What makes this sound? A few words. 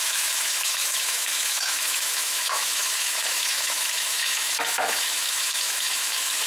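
frying onions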